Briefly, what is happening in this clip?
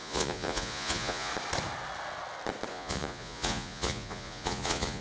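Fireworks firing at close range.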